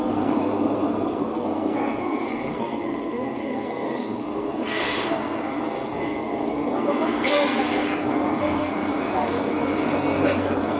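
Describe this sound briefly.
Inside a moving road vehicle: steady engine and road rumble with a rattling body, a thin high whine and a few brief clatters from bumps.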